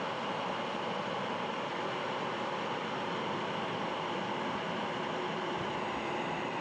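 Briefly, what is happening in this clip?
Jetboil Flash canister stove burner running steadily at full flame under a one-litre cup holding one cup of water.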